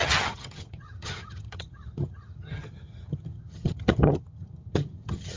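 Feet of parkour runners landing, thudding and scuffing on wooden ledges and sand, a string of sudden impacts with short scraping bursts, the heaviest thuds about three and a half seconds in.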